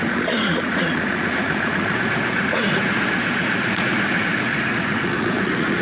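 Off-road vehicle engine running steadily at low revs, with a sharp, sudden knock just under half a second in and a weaker one about two and a half seconds in.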